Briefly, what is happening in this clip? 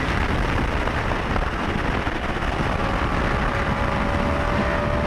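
2023 Yamaha R1's crossplane inline-four running steadily at highway cruising speed under a heavy rush of wind noise on the mic.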